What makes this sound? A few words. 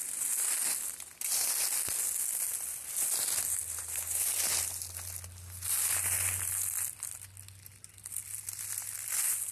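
footsteps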